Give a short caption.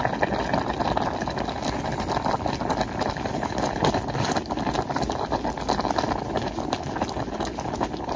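A pot of broth boiling: a steady bubbling made of many small pops.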